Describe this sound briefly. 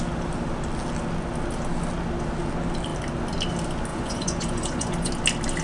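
Hot water from a gooseneck kettle trickling in a thin stream onto coffee grounds in a paper cone filter: the first, blooming pour that wets the grounds. It is faint and steady.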